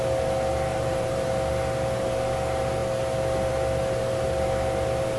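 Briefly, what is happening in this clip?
Steady hum made of a few constant mid-pitched tones, from equipment running in a commercial kitchen.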